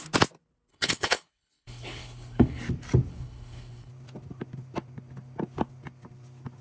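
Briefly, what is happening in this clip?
Hitachi NT50AE2 pneumatic brad nailer firing several sharp shots into wood in quick succession. After a brief silence, a low steady hum runs under a string of light clicks and knocks of steel chisels being set onto a magnetic chisel holder.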